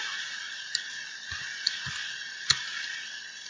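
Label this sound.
keyboard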